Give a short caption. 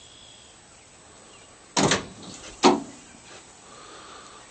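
Aftermarket solenoid tailgate release on a 2006 Chevrolet Silverado, fired from a remote-starter fob.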